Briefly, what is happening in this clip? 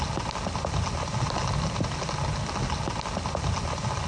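Water dripping and splashing at irregular intervals into standing floodwater, as sharp ticks over a steady low rumble.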